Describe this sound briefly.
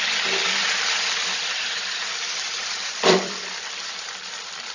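Thin neer dosa rice batter sizzling loudly as it hits a hot oiled pan.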